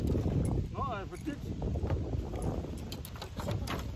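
Wind buffeting the microphone, with scattered sharp clicks and knocks and a brief voice sound about a second in.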